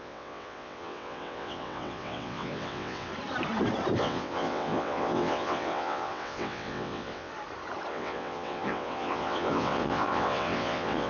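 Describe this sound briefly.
Shallow river rushing over stones, with water splashing as a 1:10-scale RC rock crawler wades through the current.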